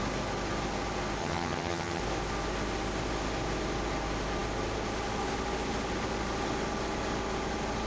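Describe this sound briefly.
Cessna 172's piston engine and propeller running steadily, heard inside the cabin during a landing approach: a constant loud drone over a wide rushing hiss.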